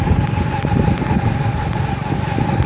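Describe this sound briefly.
Wind buffeting the phone's microphone as a dense, uneven low rumble.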